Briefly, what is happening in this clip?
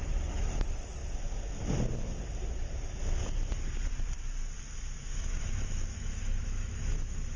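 Car driving, with steady engine and road rumble heard from inside the cabin.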